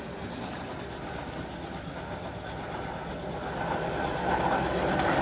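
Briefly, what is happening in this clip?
Steam traction engine passing close by.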